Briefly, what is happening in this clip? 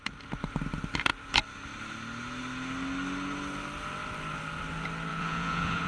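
Sea-Doo jet ski engine under throttle, heard from the rider's seat.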